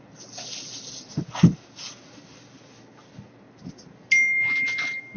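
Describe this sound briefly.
Plastic shrink wrap being crinkled and torn off a cardboard box.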